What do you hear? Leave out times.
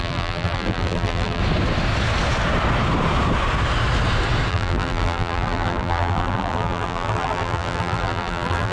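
Steady wind buffeting on a bicycle-mounted camera's microphone while riding, over the hiss of car tyres on wet asphalt that swells several times as vehicles pass.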